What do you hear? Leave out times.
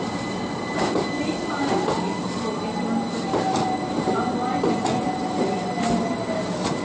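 London Overground Class 378 electric multiple unit rolling slowly over pointwork: its wheels clack over rail joints and crossings in quick uneven clusters, with a steady electric hum underneath.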